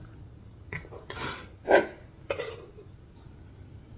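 A few short, light clinks and knocks of a metal table knife being picked up and handled over a wooden cutting board, with soft handling of wonton wrappers.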